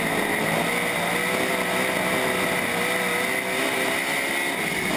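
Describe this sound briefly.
A USMTS dirt-track modified's V8 engine, heard from inside the car at racing speed.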